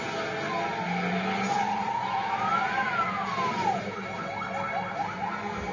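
A siren wailing over a running vehicle. Its pitch climbs to a high peak about three seconds in and drops away, then it switches to a fast yelp of short, quick sweeps.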